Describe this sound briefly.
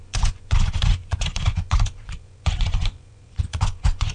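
Typing on a computer keyboard: a quick, irregular run of key clicks.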